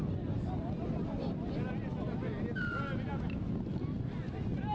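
Wind buffeting the microphone as a heavy, steady rumble, with scattered distant shouts and calls from players and spectators; one call is held briefly about two and a half seconds in.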